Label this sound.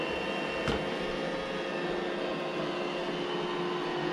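robot vacuum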